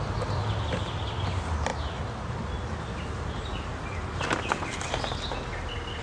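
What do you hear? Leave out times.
Clicks and knocks of wooden beehive boxes and frames being handled.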